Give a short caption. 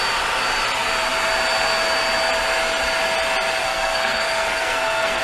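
Small handheld electric air pump running steadily, blowing air through a hose to inflate an inflatable dock platform.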